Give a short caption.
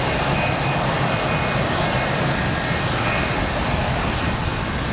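Jet engines of airliners at taxi power, a McDonnell Douglas MD-88 taxiing past close by: a steady rushing noise laced with high whining tones.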